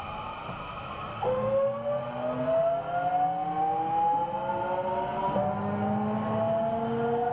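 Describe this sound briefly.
JR West 207 series 1000-subseries electric train accelerating, heard from inside its motor car.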